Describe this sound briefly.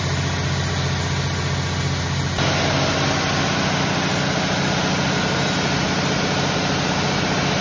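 Cummins 855 Big Cam 14-litre six-cylinder diesel running steadily on an engine dynamometer, fuelled on straight diesel.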